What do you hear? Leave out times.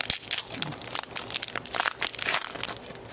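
Foil wrapper of an Upper Deck hockey card pack crinkling as it is torn open by hand.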